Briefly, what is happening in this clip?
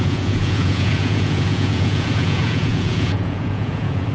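Diesel freight locomotives working upgrade: a steady low engine drone mixed with wheel and rail noise.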